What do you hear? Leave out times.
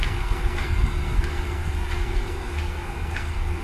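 Seibu 2000-series electric train pulling away into the distance.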